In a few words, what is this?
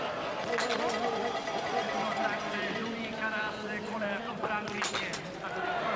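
rifle shots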